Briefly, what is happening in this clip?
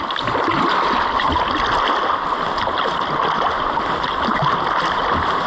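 Shallow river current rippling and gurgling around the hull of a kayak being paddled upstream, with many small paddle splashes over a steady water noise.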